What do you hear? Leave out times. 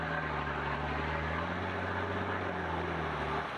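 Off-road 4x4 engines revving hard through deep mud and water, the engine note climbing and dropping again and again as the throttle is worked, over the churning splash of tyres spinning in the mud.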